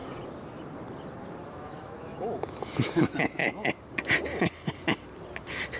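A bird calling in a run of short, harsh calls, about a dozen over three seconds, starting about two and a half seconds in, over faint outdoor background.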